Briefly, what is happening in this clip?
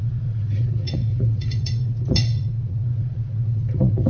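Pearl beads and flowers being dropped and pushed into a tall glass vase: scattered small clinks, taps and rustles against the glass.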